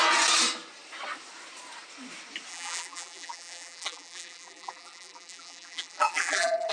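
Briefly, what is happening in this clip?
Stainless steel plates and bowls being handled and set down on a floor, clinking.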